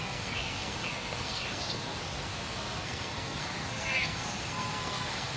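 Steady outdoor background rumble with faint bird chirps, a few short ones about one and a half seconds in and a brief cluster about four seconds in.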